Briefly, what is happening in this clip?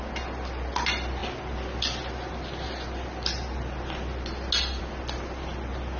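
A hand mixing rice and curry on a stainless-steel plate, with a handful of sharp clicks against the steel.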